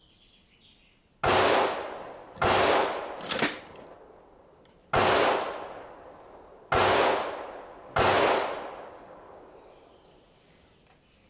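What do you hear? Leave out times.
Rifle shots on a covered firing range, each a sharp report with a ringing echo.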